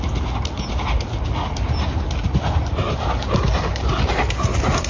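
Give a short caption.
A pony's hoofbeats on a soft arena surface as it is ridden around the school.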